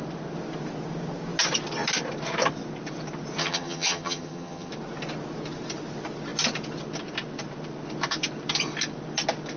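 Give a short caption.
Scattered plastic clicks and rattles of wiring-harness connectors being unclipped from the back of a car's infotainment screen.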